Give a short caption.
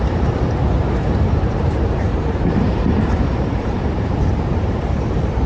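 Steady low rumble of a moving vehicle, with no distinct events.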